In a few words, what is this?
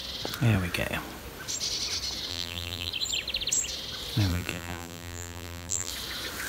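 jackdaw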